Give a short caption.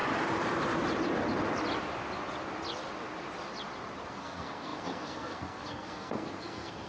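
Road traffic passing.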